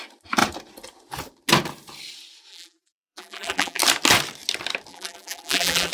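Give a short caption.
Cardboard toy box being opened, tape peeling and tearing, and clear plastic packaging crinkling and rustling as the toys inside are handled.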